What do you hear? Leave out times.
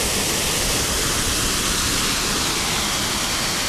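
Artificial waterfalls and fountain jets pouring over a rock garden: a loud, steady rush of falling water.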